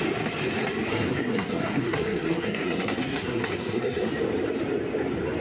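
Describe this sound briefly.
Passenger train passing close by, with a steady rumble and clatter of coach wheels over the rails.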